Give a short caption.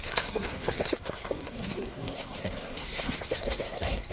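Stream of water from a hose pouring onto a plastic toy tractor and splashing into a muddy puddle.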